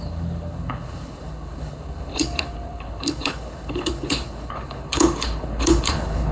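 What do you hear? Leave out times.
Metal push-button switches on a bedside control panel clicking as they are pressed and released.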